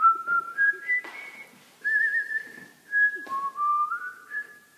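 A person whistling a tune: a run of clear, held notes that mostly step upward in pitch, with one warbling note about two seconds in.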